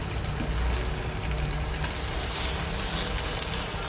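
Chicken breast pieces sizzling in oil in a non-stick frying pan as a wooden spatula turns them, over a steady low hum.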